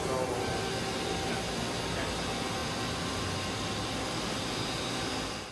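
Oil mist collector on a CNC lathe running: a steady rush of air with a few faint steady tones under it. The sound cuts off suddenly near the end.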